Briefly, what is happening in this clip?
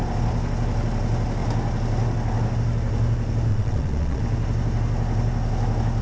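Peterbilt semi truck's diesel engine running steadily at low speed while the truck reverses.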